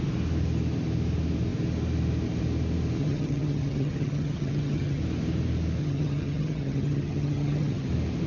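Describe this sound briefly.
Single-engine light airplane's engine and propeller droning steadily, heard from inside the cabin, with a slow, even throb in the low hum.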